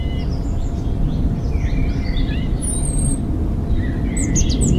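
Several birds chirping and calling, with a burst of quick high calls near the end, over a low steady rumble of outdoor noise.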